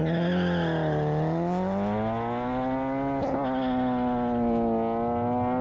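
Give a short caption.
Honda Fit's engine launching hard and accelerating down the drag strip. The note dips just after the launch, climbs again with breaks at two gear changes.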